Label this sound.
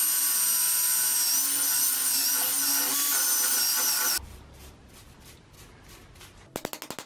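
hand saw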